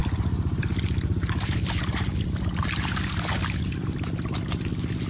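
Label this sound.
water splashing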